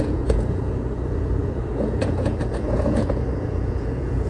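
Steady low mechanical rumble, with a few faint light clicks.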